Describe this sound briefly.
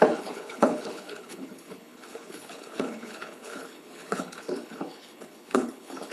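A metal spoon stirring in a stainless steel pot of jaggery syrup and coconut pieces, clinking and scraping against the sides in many irregular knocks.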